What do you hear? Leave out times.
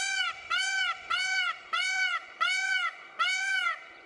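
Indian peafowl (peacock) calling: one level call.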